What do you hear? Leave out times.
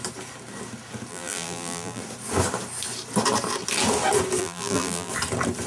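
A baby's hands patting and scratching on a cardboard diaper box, making irregular light taps and scrapes.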